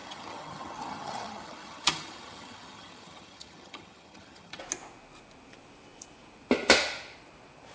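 Metal clicks and clinks of pliers working a small clip off the rear drum brake hardware of a 2000 Honda CR-V. There is a sharp click about one and a half seconds in and a few lighter ticks. The loudest is a double clink with a brief ring about six and a half seconds in.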